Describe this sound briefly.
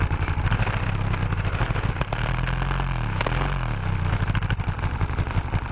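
Go-kart's 10 hp snow blower engine, a small single-cylinder four-stroke, running under way, its speed rising and falling several times as the throttle is opened and eased off.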